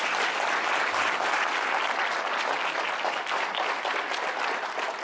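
Audience applauding: a dense, steady clapping that thins out near the end.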